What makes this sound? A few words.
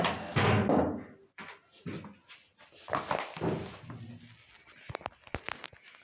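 mattress handling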